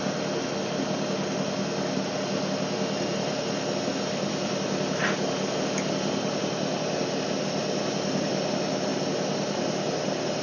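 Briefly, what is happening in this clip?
Milling machine spindle running steadily while a ball-nose end mill cuts a shallow groove into the round workpiece.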